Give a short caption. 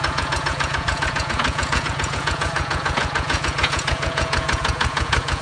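Hinota HG Gold 155 DI walking tractor's single-cylinder diesel engine chugging steadily under load while pulling a plough through soil.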